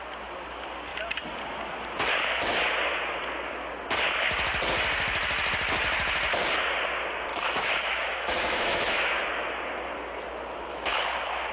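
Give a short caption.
Automatic gunfire: short bursts and single shots from machine guns.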